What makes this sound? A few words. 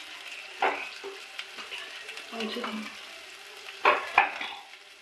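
frying food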